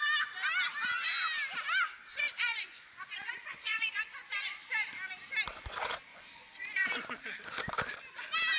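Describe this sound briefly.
Girls and women shouting, squealing and laughing over one another during a group game.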